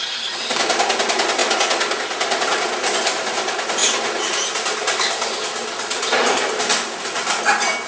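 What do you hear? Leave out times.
Fledgling Congo and Timneh African grey parrots flapping their wings in flight, with scattered squawks and chirps from the birds.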